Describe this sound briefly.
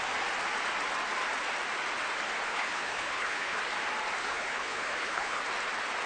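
Large theatre audience applauding steadily: dense, even clapping that holds at a constant level.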